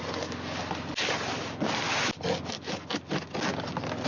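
Packing tape being pulled off a cardboard shipping box: a long tearing rasp for about two seconds, then a run of short crackles and scrapes of tape and cardboard.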